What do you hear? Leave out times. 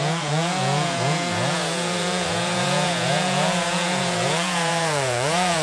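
Two Stihl two-stroke chainsaws, one of them an MS231, cutting through a log at the same time at full throttle. The two engine notes rise and fall against each other as the chains bog and recover in the wood.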